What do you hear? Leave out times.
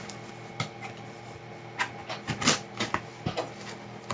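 Cardboard shipping box being worked open by hand: scattered clicks, scrapes and rustles of cardboard and packing tape.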